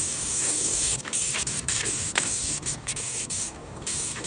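Aerosol spray paint can hissing as paint is sprayed: a steady spray for about a second, then a series of shorter bursts with brief breaks between them.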